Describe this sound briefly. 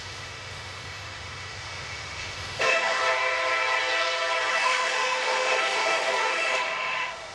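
Norfolk Southern diesel locomotive's air horn sounding four blasts.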